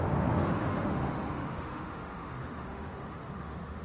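A road vehicle passing close by: its tyre and engine noise swells in the first second, then eases into a steady low traffic rumble.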